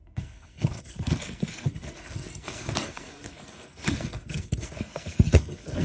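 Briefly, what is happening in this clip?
Cardboard shipping box being opened by hand.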